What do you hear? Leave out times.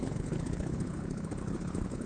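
Trial motorcycle engines running at low, steady revs, the nearest one close to the microphone, with other bikes running just ahead.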